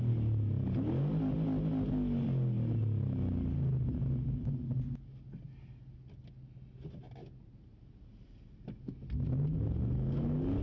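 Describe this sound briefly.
2000 Dodge Dakota's 4.7L Magnum V8 exhaust under acceleration, its pitch rising and falling through gear changes.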